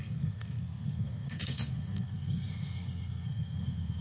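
A low steady hum with scattered faint clicks, and a short run of sharper clicks about one and a half seconds in.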